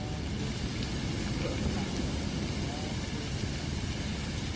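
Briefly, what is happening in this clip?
Lake fountain's water jets spraying and falling back onto the water surface: a steady, even rushing splash.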